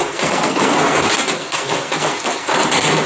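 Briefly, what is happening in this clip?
Close-up chewing of crispy fried chicken: irregular crunches over a steady hiss.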